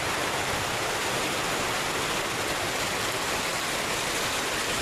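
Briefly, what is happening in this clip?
The Tuila River in flood, its muddy water rushing with a steady, even noise.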